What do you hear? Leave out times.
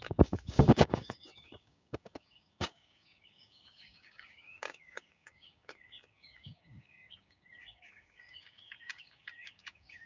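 A cat crunching dry kibble close up.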